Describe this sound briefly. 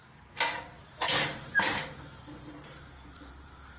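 Sharp metallic clacks and cracking from a hand-lever cashew deshelling machine as nuts are loaded into its blade holder and the blades are worked. The bursts are brief.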